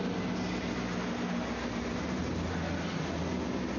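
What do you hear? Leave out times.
Chevrolet Corvette C5's V8 engine running at low speed, a steady low rumble, as the car creeps forward.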